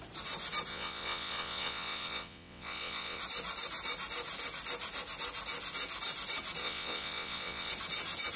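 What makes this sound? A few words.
whetstone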